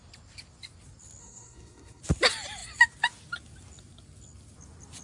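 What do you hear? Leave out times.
Dachshund puppies yipping and squeaking in short high cries.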